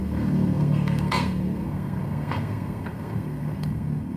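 An electrical cable and its plastic power strip being handled on a tile floor. There are a few light clicks, a sharp one a little over a second in, over a steady low hum.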